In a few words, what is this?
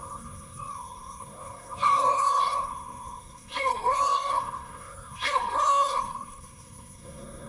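peafowl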